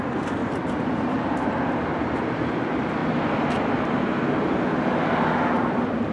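Road traffic passing, a steady rush of tyre and engine noise that swells about four and a half seconds in and eases off near the end.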